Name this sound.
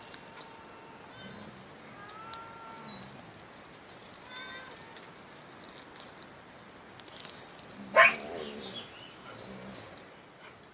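cat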